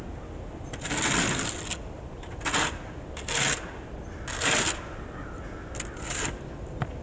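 Snow shovel scraping along a concrete sidewalk in a series of short strokes, about six scrapes with a longer one near the start, and two light clicks near the end, over a steady low rumble.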